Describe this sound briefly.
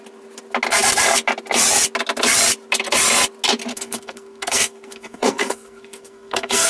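Cordless electric screwdriver whirring in many short bursts, one after another, backing out the screws of an LED TV's rear cover. A faint steady hum runs underneath.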